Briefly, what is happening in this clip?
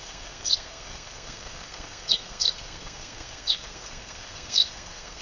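Eurasian tree sparrow chirping over and over.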